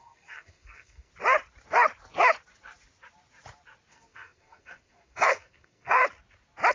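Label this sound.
dog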